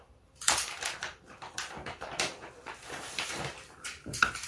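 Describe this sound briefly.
Plastic building-block pieces clicking and rattling as they are handled and pressed together by hand, a run of irregular short clicks.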